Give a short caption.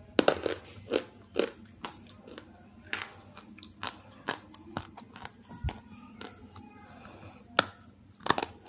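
Chunks of half-roasted grey clay snapped and crushed by hand in a plastic bowl: a run of sharp, dry crunches and cracks at an irregular pace. The clay is crisp from roasting.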